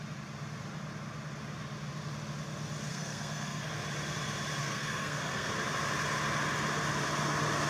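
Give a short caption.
SM42 (Newag 6Dg) diesel shunting locomotive pulling a freight train of flat wagons and tank cars.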